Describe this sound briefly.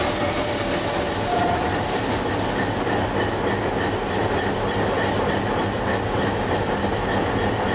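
A lash-up of ALCo diesel locomotives rolling past at close range: diesel engines running with a steady low drone over the sound of wheels on the rails.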